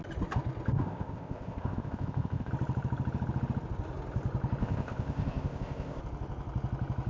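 Motorcycle engine running with a steady, rapid thumping beat that gets louder within the first second.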